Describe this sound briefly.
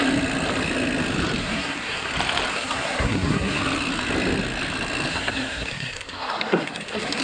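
Mountain bike being ridden along a dirt trail: tyres rolling and the bike rattling over the ground, with a heavy low rumble that swells and eases.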